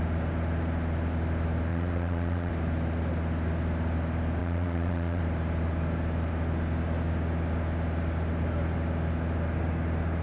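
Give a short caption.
Light touring aircraft's engine and propeller droning steadily, heard from inside the cabin, with a strong low hum under it.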